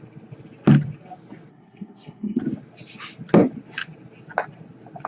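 Hands working a coil into a rebuildable atomizer on a box mod: scattered small clicks and taps of metal parts, with two sharper knocks about half a second in and past the middle.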